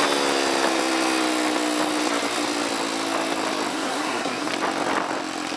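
Dirt bike engine running on a downhill trail, its note sinking slowly over the first few seconds and then holding steady at low revs.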